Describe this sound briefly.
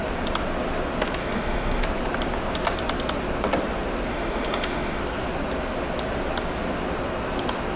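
Sparse, irregular clicks of a computer mouse and keyboard.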